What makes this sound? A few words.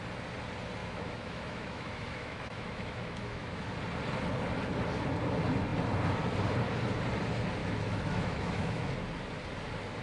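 ferry engine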